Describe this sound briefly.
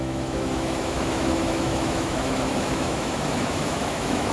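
Rushing floodwater of a swollen river churning over a low weir in a steady roar, the river running high after a typhoon.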